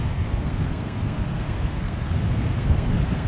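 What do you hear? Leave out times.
Wind buffeting the microphone as a steady low rumble, over the wash of small surf waves around a kayak in shallow water.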